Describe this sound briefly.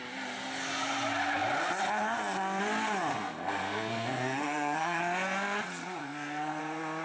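Rally car engines revving hard through a bend, the note climbing and falling steeply again and again as the drivers change gear and come off and back onto the throttle. Four short passes by different cars follow each other.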